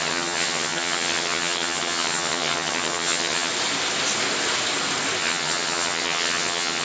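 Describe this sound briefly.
Heavy rain falling steadily, an even hiss with faint scattered drop ticks.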